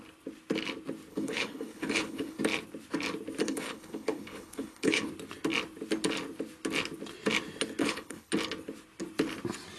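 A TV-16 lathe chuck being wound shut with a chuck key: a long run of irregular metallic clicks and rattles, about two or three a second, from the scroll and jaws, easing off near the end and followed by a sharper clack.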